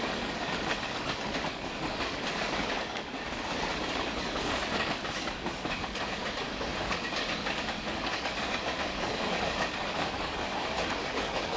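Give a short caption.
Freight train cars rolling past, with a steady, continuous clatter of wheels over the rails.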